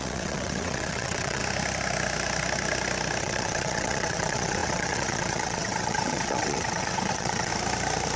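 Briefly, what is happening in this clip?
Iseki 3510 tractor's diesel engine running steadily under load as it drags cage wheels and a levelling board through a flooded rice paddy.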